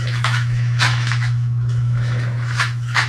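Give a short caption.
Metal lathe running while turning steel: a steady low hum, with a few faint scattered ticks.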